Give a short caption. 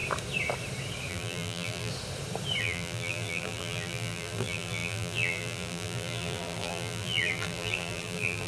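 Songbirds calling.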